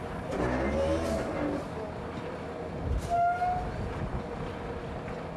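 Heavy-truck traffic in a long queue of lorries: engines running with a low rumble that swells about half a second in. A short horn note sounds about three seconds in.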